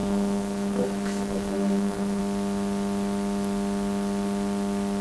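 Steady electrical mains hum in the recording, a constant buzzing tone, with a few faint short ticks between one and two seconds in.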